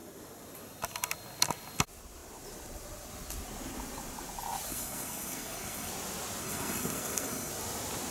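A few sharp clicks and knocks, then a steady soft hiss of light rain outdoors that slowly grows louder.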